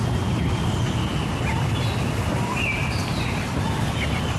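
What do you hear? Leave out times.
Ducklings peeping faintly in the grass.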